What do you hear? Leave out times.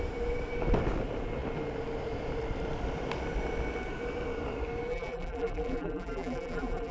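Skateboard rolling at a steady speed: the wheels rumble on the pavement and wind buffets the microphone.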